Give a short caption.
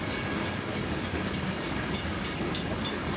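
A freight train's covered hopper cars rolling past close by.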